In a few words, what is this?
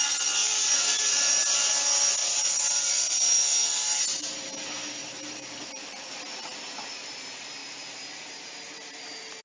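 table saw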